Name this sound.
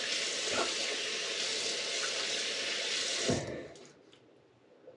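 water tap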